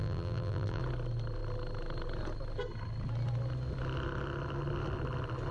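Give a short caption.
Motorcycle engine running steadily with a low hum while riding, with road and wind rumble.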